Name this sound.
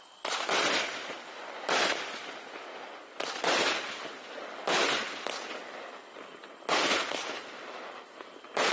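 firework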